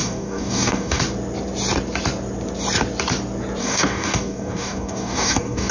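Pokémon trading cards being flipped through by hand, one card at a time: a soft flick and slide of card stock about once a second, over a faint steady hum.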